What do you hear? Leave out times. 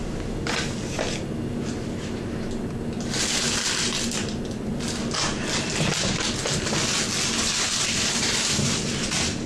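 Clear plastic bag crinkling and rustling as it is handled: two short crinkles.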